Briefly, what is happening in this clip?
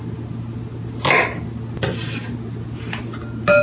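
Chef's knife cutting and chopping an onion on a bamboo cutting board.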